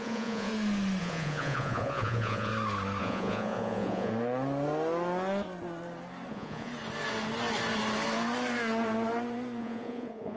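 Renault Clio R3 rally cars' four-cylinder engines at stage pace: the engine note falls as a car slows into a bend, then climbs again as it accelerates out, with tyres squealing. About halfway through the note changes sharply to another car's engine holding a fairly steady high note.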